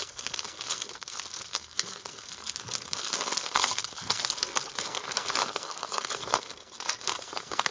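Clear plastic packaging and paper crinkling and rustling in irregular crackles as hands fold and handle a bagged strip of diamond-painting drills, its sheet and a cellophane sleeve. The crinkling is loudest about midway through.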